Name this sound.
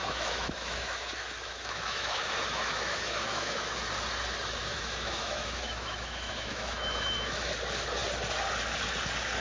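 concrete pump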